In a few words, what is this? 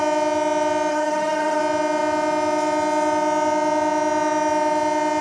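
train horn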